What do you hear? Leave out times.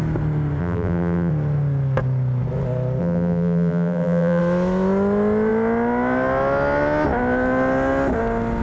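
BMW S1000XR's inline-four engine with wind noise while riding. The engine note sinks slowly as the bike eases off.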